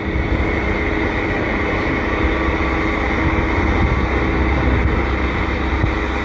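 Heavy diesel snow-removal machinery, a snowblower and a dump truck, running steadily down the street: a low rumble with a constant hum.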